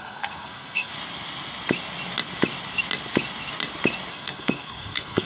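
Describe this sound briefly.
Start-up of a Philips MP 1002 CA Stirling generator's paraffin burner.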